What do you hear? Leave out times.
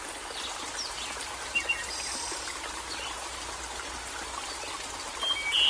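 Shallow, rocky creek trickling steadily.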